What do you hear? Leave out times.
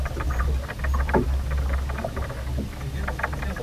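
Choppy waves slapping irregularly against the hull of a small boat.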